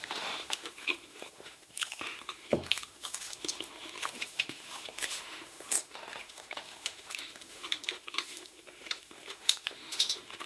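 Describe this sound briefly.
Crunching bites and chewing of crispy fried chicken, with irregular sharp crackles throughout and a few louder crunches standing out.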